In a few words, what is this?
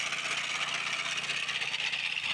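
engine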